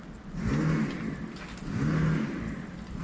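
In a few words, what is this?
human voice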